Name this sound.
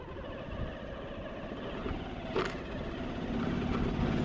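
motorcycle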